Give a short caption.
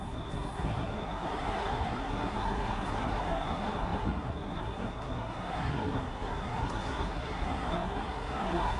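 Wind buffeting the microphone over a steady rumble of machinery and traffic, with a faint high whine held throughout.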